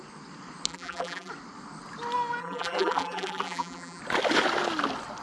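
Hooked trout thrashing at the pond surface by the line, with two bursts of splashing about two and a half and four and a half seconds in.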